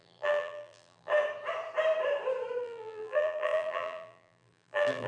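Whiteboard marker squeaking against the board as lines are drawn: a short squeak, then a long squeal of about two seconds that slides slowly down in pitch, then another of about a second.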